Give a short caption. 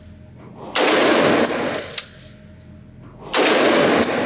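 Noveske Infidel AR-15 rifle firing 5.56 mm rounds slowly from a bench rest.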